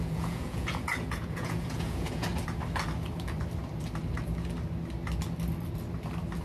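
Scattered light clicks and rustles of small plastic toy capsules and miniature packages being handled and pried open, over a faint steady low hum.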